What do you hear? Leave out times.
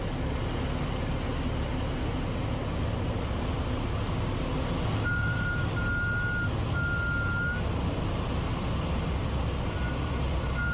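Citabria's four-cylinder Lycoming engine and propeller running steadily on landing approach, with wind rush over the airframe.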